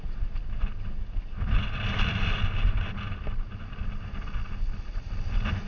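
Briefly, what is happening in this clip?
Bicycle riding over a rough gravel and rock track: a constant rumble of tyres on stones, with rapid rattling and knocking from the bike as it jolts over the bumps.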